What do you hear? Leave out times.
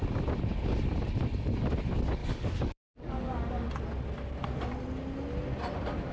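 Passenger train running, heard from an open coach doorway: rushing wind and rail noise.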